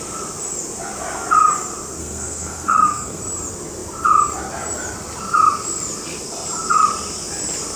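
A bird calling: one short note repeated evenly about every second and a third, starting about a second in, over faint high chirps that keep repeating in the background.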